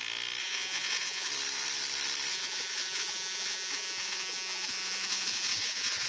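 Electric drill boring into a brick wall, its motor running at a steady pitch with a harsh grinding hiss, then fading near the end.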